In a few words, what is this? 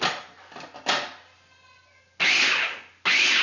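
food processor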